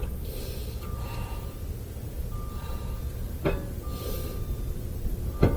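A few short sharp clicks, one about two-thirds of the way in and two close together near the end, over a low steady rumble and a thin high tone that comes and goes.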